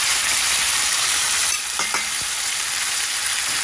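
Raw chicken pieces sizzling in hot olive oil in a stainless steel frying pan, a steady hiss. A sharp knock comes about one and a half seconds in, followed quickly by two lighter ones.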